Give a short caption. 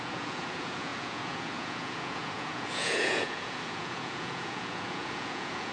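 Steady air-conditioning and ventilation noise fills the room.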